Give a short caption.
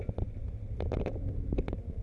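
An ATV engine running steadily at low revs.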